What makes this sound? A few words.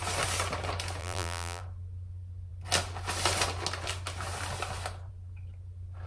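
plastic bag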